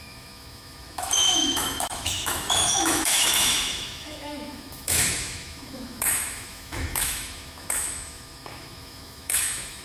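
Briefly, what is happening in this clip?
Plastic table tennis ball clicking off rackets and the table in a quick rally.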